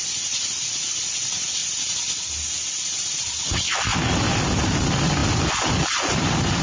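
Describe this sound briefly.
Aluminium stovetop pressure cooker whistling.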